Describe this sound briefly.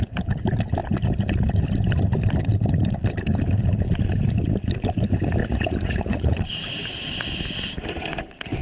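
A scuba diver breathing through a regulator underwater.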